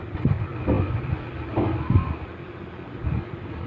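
Steady low background hum, with a few brief, faint murmured vocal sounds and a small knock about half a second in.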